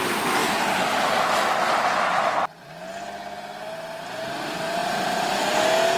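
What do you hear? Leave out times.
2016 Audi Q7 3.0 TDI's V6 diesel accelerating hard in several separate runs, its engine note rising and dropping back at each upshift.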